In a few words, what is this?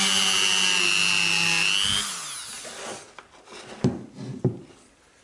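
rotary tool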